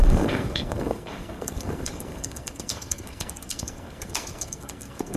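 A low thump at the start, then faint, irregular keystrokes on a computer keyboard as a web search is typed.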